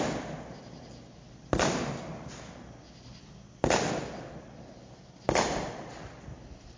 Sound effects > Natural elements and explosions
FRWKComr-Samsung Galaxy Smartphone, CU Firework, Explosions, X4 Nicholas Judy TDC
Four large firework explosions.
explosion, four, fireworks, Phone-recording, large